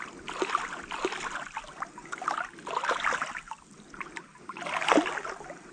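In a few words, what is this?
water splashing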